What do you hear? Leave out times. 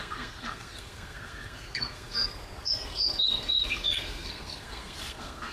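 A rooster crows and a small bird repeats short, high, descending chirping phrases over a quiet yard.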